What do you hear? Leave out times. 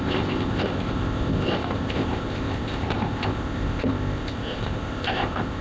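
Natural roof slates being cut and trimmed by hand with a slater's hammer (zax): scattered sharp taps and knocks over a steady outdoor rumble.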